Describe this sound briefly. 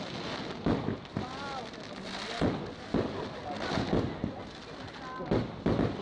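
Aerial fireworks display: a rapid, irregular string of sharp bangs from bursting fireworks.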